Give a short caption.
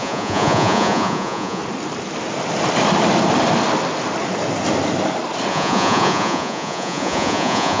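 Small sea waves breaking and washing against rocks and a shingle shore.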